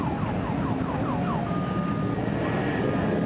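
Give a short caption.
Many motorcycle engines running together as a column of bikes rides past. Over them a siren wails in quick falling sweeps.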